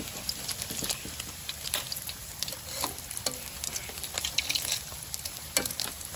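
Dumplings shallow-frying in oil in a metal wok: a steady sizzle dotted with sharp pops and clicks, with a metal spatula stirring and scraping them against the pan.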